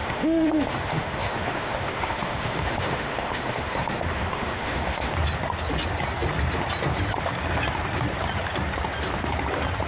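Horse hooves clip-clopping at an uneven walk, as of a horse-drawn carriage, over a steady low rumble. Near the start there are two short hooting calls.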